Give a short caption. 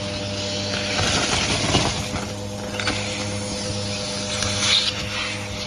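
Vacuum cleaner running steadily, a hiss with a motor hum, while its wand sucks up a mix of confetti, sequins and small plastic bits from a carpet mat. Frequent sharp clicks and rattles come as the pieces are pulled up the tube.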